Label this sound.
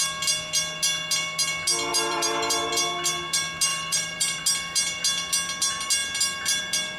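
crossing bell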